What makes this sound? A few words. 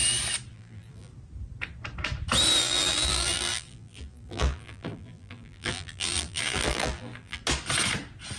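drill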